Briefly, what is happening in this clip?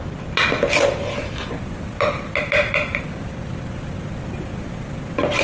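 Kitchenware being handled on a stone counter: a metal coffee tin picked up and set about beside a ceramic mug, giving a few quick clusters of sharp clinks and knocks.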